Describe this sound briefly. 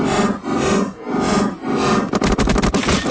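Paintball markers firing rapid strings of shots.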